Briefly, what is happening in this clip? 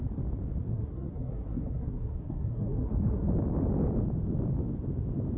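Wind buffeting the microphone.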